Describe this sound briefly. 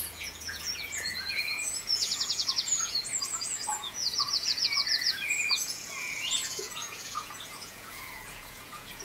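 Songbirds chirping and calling.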